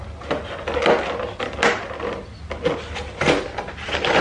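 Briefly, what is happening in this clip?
Close-up eating and table-handling noises at a meal.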